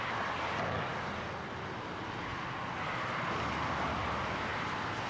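Dense freeway traffic noise: a steady wash of tyre and engine sound from many cars and trucks passing on a multi-lane highway, played as a demonstration of traffic at a sound level of 80 dBA.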